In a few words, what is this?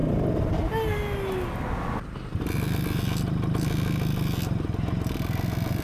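moped engine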